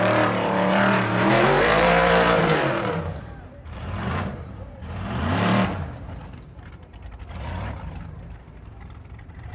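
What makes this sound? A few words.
race car engine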